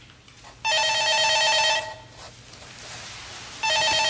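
Office desk telephone ringing with a trilling two-tone ring: one ring of about a second starting just under a second in, and the next ring beginning near the end.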